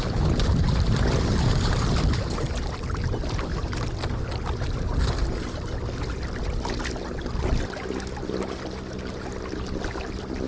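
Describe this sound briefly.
A small boat under way on a lake.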